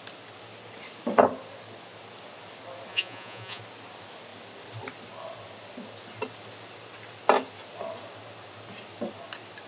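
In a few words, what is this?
utensils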